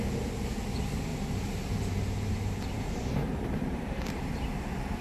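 A parked BMW X5 (E70) idling, a steady low hum heard from inside the cabin, with a couple of faint clicks past the middle.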